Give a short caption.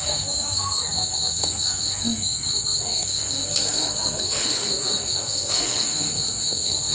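Crickets chirping steadily: a high chirp pulsing in rapid even beats over a higher continuous trill.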